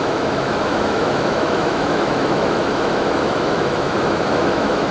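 Steady hiss of background room noise, even throughout, with no distinct strokes or other events.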